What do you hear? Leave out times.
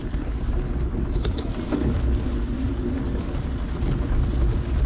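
Wind blowing on the microphone: a steady low rushing noise.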